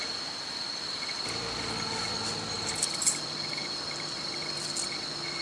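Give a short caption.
Crickets chirping steadily.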